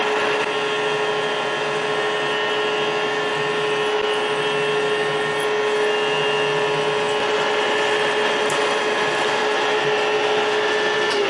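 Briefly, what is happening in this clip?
A few light clicks and a knock.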